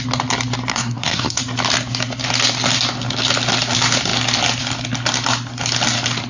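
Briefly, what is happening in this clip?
Plastic packaging crinkling and rustling as it is handled.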